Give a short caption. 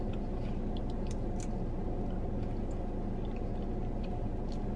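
Boiled peanuts being shelled and eaten.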